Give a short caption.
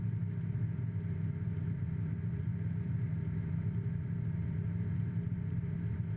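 Just Aircraft Highlander's engine and propeller droning steadily in flight, heard from inside the cockpit.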